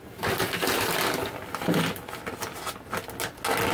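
Small plastic zip-lock parts bag crinkling as it is handled, starting about half a second in, with irregular faint crackles and a few sharper clicks.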